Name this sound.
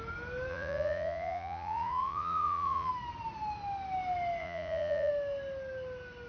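siren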